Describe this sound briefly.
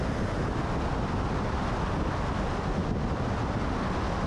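Motorcycle cruising steadily at highway speed: a continuous wind rush on the microphone with the engine's drone underneath.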